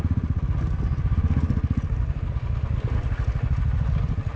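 Motorcycle engine running under way, heard from the rider's seat as a fast, steady low pulse, easing slightly a little past halfway.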